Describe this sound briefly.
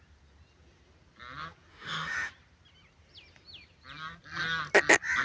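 A series of short honking calls from farm fowl, about eight of them in irregular bunches.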